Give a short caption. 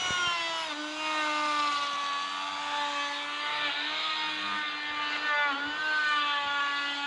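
Electric router running at speed with a steady high whine, its pitch dipping briefly a few times.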